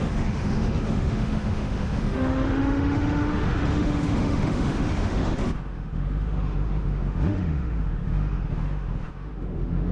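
Kawasaki ZX-10R inline-four engine running at speed under heavy wind noise, its note jumping up about two and a half seconds in. The wind noise drops away suddenly midway, and near the end the engine note falls as the bike slows down.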